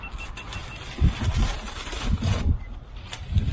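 Wind buffeting the microphone in uneven gusts, with tall grass and reeds rustling as they brush and sway close by.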